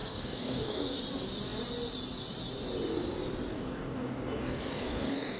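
TransPennine Express Class 802 train rolling slowly through the platform, its wheels squealing high-pitched in two long spells, the first for about three seconds and the second near the end, over the low rumble of the moving train.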